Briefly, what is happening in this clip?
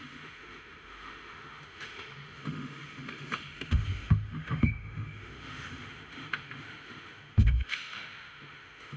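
Ice hockey skates scraping and carving the ice close in front of the goal, with sharp stick clicks.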